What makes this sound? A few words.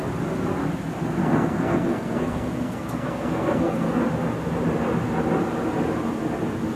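thunder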